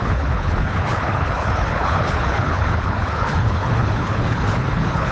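Sea surf washing and breaking against a rocky shoreline: a steady rush of water with a deep low rumble underneath.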